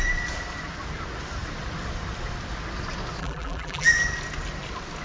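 Canal-side city ambience with a steady low rumble. A low thump comes at the very start. Two short high ringing tones sound, one just after the start and one about four seconds in.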